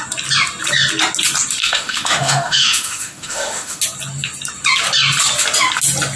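Two Indian puppies lapping milk from a plastic bowl: quick, irregular wet laps and slurps.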